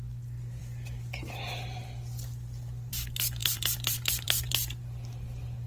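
A spray bottle of rubbing alcohol spritzed over freshly poured resin: a rapid run of about ten short hissing sprays, roughly five a second, lasting about two seconds.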